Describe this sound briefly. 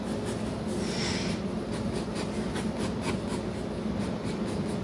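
Pencil drawing on sketchpad paper: faint scratching strokes of graphite over a low steady hum.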